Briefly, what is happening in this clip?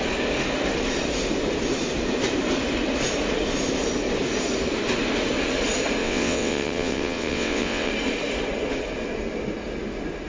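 Locomotive-hauled passenger train passing close by, its wheels rumbling and clattering over rail joints.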